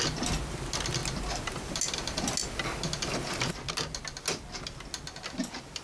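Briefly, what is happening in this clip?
3D-printed plastic weight-driven clock being wound with a hand crank.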